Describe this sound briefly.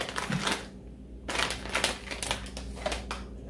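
Crackling rustle of a foil seasoning sachet being squeezed and shaken over raw turkey skin, mixed with hands rubbing and patting the seasoning in, in several short bursts.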